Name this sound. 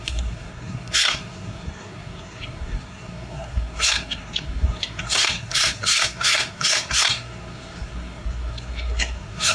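cordless drill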